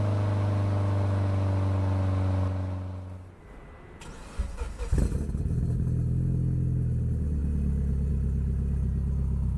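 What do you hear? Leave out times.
Mitsubishi Lancer Evolution X GSR's big-turbo 2.0-litre four-cylinder, heard inside the cabin. It cruises at steady revs.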